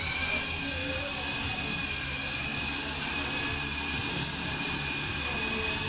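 Electric motors of a 3-channel Volitation toy RC helicopter spinning its rotors with a high, steady whine. The pitch climbs a little in the first second, then holds.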